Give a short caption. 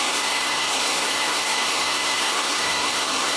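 Hand-held hair dryer blowing.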